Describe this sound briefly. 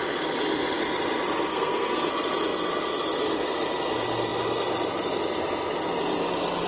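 Scale diesel truck engine sound from the RC military truck's sound unit, stepping up and down in pitch as the throttle changes.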